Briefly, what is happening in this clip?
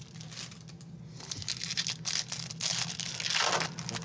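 Foil wrapper of a 2022 Topps Stadium Club Chrome baseball card pack crinkling and tearing as it is opened, in several bursts.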